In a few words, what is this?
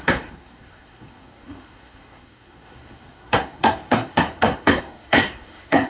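hammer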